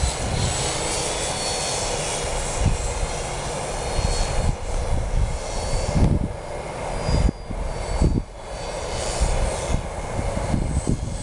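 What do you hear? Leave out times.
Electric motor and propeller of a ParkZone Albatros RC biplane whining in flight, the thin high pitch wavering up and down with throttle, under heavy gusting wind buffeting the microphone.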